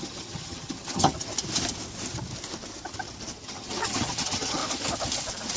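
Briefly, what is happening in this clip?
Two ferret kits, one a ferret-polecat hybrid, play-fighting: rapid clucking chuckles (dooking) amid scuffling and rustling in wood shavings and straw.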